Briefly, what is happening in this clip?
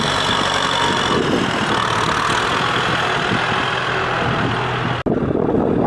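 Kubota M6040SU tractor's diesel engine running steadily under load as the tractor works the soil, growing louder over the first two thirds, with occasional knocks.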